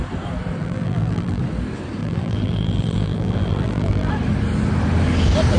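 Road traffic rumble that grows steadily louder toward the end, with faint voices.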